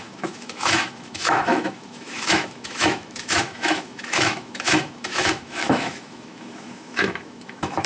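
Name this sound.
knife chopping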